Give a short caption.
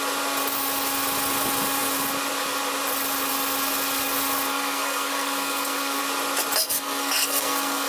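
A steady motor hum runs throughout.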